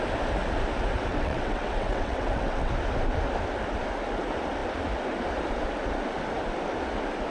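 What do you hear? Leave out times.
Stream water rushing steadily, with wind rumbling on the microphone at times.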